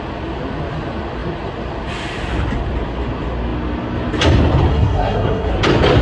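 Electric commuter train standing at a station with a steady hum. A sharp clunk comes about four and a half seconds in, then a quick run of knocks near the end as sliding doors close.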